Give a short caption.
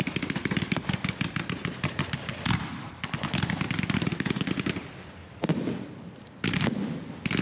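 Fireworks display.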